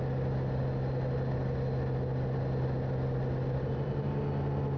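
Light aircraft's engine and propeller running steadily, heard from inside the cockpit on approach to land: a constant low hum with no change in power.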